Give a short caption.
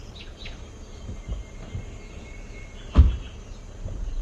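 Farmyard birds chirping in short repeated trills.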